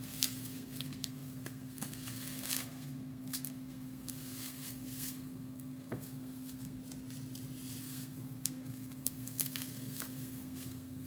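Rustling and soft crackling of a wig's long hair and cap being handled and pulled over the head close to the microphone, with scattered small clicks. A steady low hum runs underneath.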